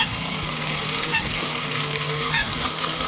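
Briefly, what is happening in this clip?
Battery-operated Trumpet Monkey toy running.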